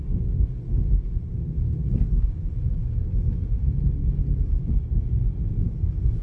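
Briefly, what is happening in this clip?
Car driving on a wet road: a steady low rumble of tyres and engine.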